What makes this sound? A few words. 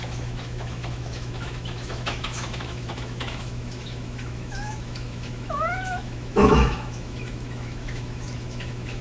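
kitten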